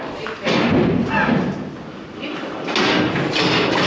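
Metal gates and bars of a cattle handling crush banging and clattering as bullocks are moved through it: a knock about half a second in, then a cluster of sharp clangs about two and a half to three and a half seconds in.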